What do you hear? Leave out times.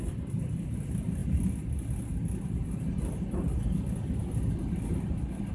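Suburban electric train running at speed, heard from inside the carriage: a loud steady low rumble of wheels on rails.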